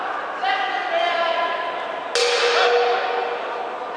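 Men's loud shouts echoing in a large sports hall during an amateur boxing clinch. The loudest shout starts sharply about two and a half seconds in and is held for about a second.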